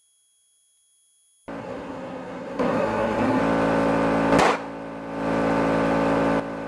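Benjamin ReCharge high-pressure PCP air compressor running steadily while filling a scuba tank, with a single sharp loud pop about four seconds in as the high-pressure fill hose bursts a hole.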